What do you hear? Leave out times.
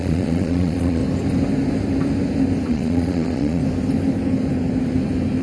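Hyundai excavator's diesel engine running steadily at working revs, with a constant low hum.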